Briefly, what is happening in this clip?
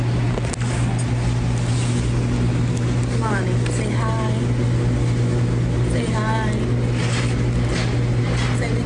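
A loud, steady low mechanical hum with a stack of even overtones, unchanging in pitch throughout.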